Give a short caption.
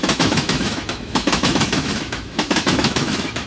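Freight cars of a mixed freight train rolling past at close range.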